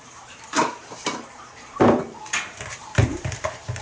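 Utensil knocking and scraping against a glass mixing bowl while stirring a thick dough: a run of irregular clinks, the loudest about halfway through.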